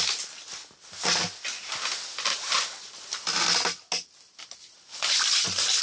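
A large burbot thrashing and slapping on wet, slushy ice as it is unhooked with pliers: a series of short wet slaps and scuffles, with a longer scuffling stretch near the end.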